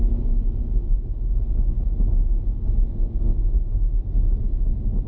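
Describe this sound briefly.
Ferrari 488's twin-turbo V8 heard from inside the cabin under hard acceleration.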